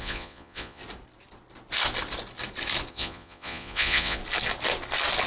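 A sports-card pack wrapper being torn open and crinkled by hand, in a few short crackly rustles.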